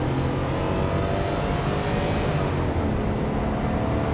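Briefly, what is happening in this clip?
Jaguar 5.3-litre pre-HE V12 of a 1977 Daimler Double Six Vanden Plas, running on all twelve cylinders and accelerating at full throttle from first gear, heard from inside the cabin.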